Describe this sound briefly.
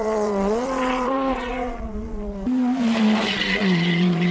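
Rally car engines driven hard on a stage, heard in clips cut together. A Honda Civic rally car revs high, its pitch climbing and dropping with gear changes and lifts. After a sudden cut another rally car runs at high revs, with a deep dip and climb in pitch.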